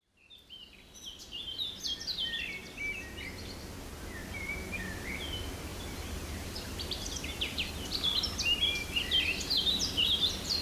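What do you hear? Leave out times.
Outdoor ambience of many small birds chirping and warbling.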